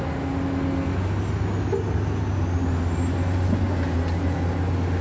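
Radio-controlled model excavator's drive and hydraulics running steadily with a low machine hum as it digs and lifts a bucket of sand. A faint high whine dips in pitch for a moment about one and a half seconds in, then recovers.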